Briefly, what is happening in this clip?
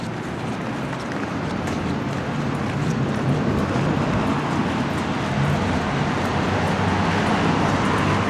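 Street traffic: cars driving past in a steady rush of noise, with low engine hum that swells and fades as vehicles go by.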